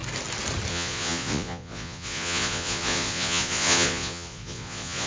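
Clear plastic poly bag crinkling and rustling as it is handled and pulled out of a cardboard box, with a brief lull about one and a half seconds in.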